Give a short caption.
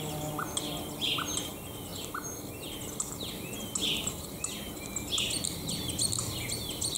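Two male European starlings singing.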